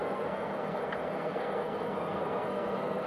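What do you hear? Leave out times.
Conrail diesel locomotives running at slow speed.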